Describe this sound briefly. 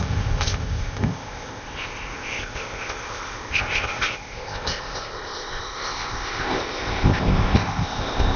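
Massey Ferguson 399 tractor's diesel engine running.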